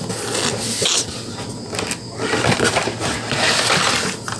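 Rustling and scraping of cardboard and plastic blister-pack cards as carded toy cars are handled and pulled out of a cardboard case, with a louder scrape about a second in.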